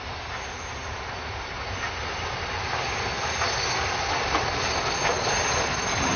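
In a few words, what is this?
train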